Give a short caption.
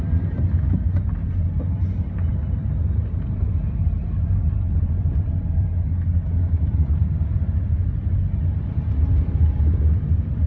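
Car driving slowly through city traffic: a steady low rumble of engine and road noise.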